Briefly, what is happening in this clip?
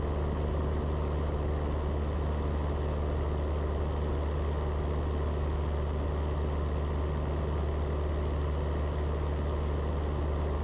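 Cessna 172's piston engine and propeller droning steadily at cruise power, with no change in pitch or level.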